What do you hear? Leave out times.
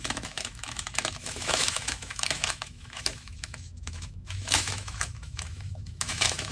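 Small plastic bags of diamond-painting drills crinkling and rustling as a strip of them is handled and flipped through, with irregular crackles throughout.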